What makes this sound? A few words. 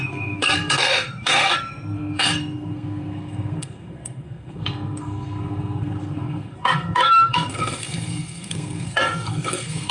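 frying food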